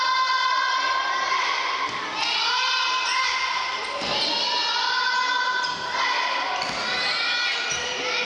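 Children's high-pitched voices calling out in long, drawn-out shouts through a dodgeball rally, echoing in a gymnasium. A rubber dodgeball thuds about four times as it is thrown, caught and bounces off the wooden floor.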